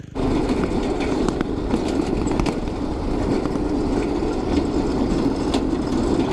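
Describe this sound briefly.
Go-kart engine running hard at speed, with wind rushing over the microphone and the minibike's engine alongside.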